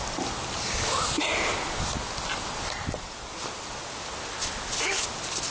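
Corgi puppy sniffing and snuffling close by, with a few sharp clicks and rustles as she moves about.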